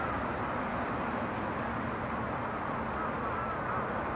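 Two-car diesel railcar train running away into the distance: a steady low rumble with hiss. Short rising-and-falling chirps come and go over it several times.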